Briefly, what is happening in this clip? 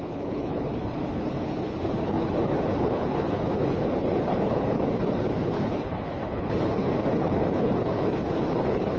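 Suzuki GSX650F motorcycle's inline-four engine running under way, buried in heavy wind rush on the microphone.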